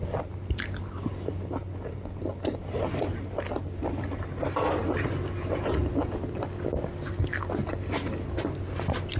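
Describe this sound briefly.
A person eating steamed momos dipped in sauce, close to the microphone: irregular bites and chewing with many small clicks.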